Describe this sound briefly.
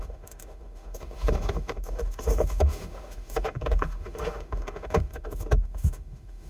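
Plastic overhead console trim above a C7 Corvette's rear-view mirror being pried loose with a nylon pry tool: irregular clicks, creaks and scrapes as its spring clips resist.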